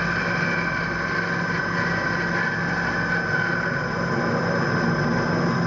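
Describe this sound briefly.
Small lathe running at full speed, a steady motor whine.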